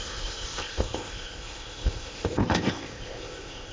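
Rummaging through a storage bin of gear and tools: a low thump about a second in, then a quick clatter of hard objects knocking together a little past halfway.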